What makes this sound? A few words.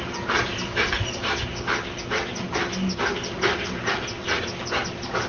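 dog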